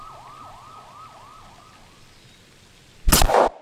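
A police-style siren yelping in quick rising-and-falling sweeps, fading out about halfway through. About three seconds in comes one very loud bang as the .357 Benjamin Bulldog air rifle fires and the plastic bottle, pressurized with air and filled with soap suds, bursts.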